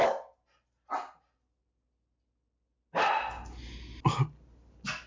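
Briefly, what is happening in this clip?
Close-up chewing of a rice ball and chewy rice cakes.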